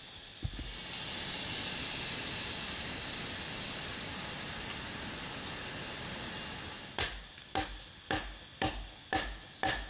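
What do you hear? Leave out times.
Wood being chopped with a bladed hand tool.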